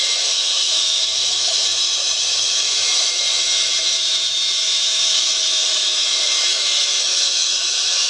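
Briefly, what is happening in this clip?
Recorded DC-9 jet engine sound played from an MP3 player through small two-and-a-half-inch PC speakers inside a model airliner's fuselage: a steady whine over hiss.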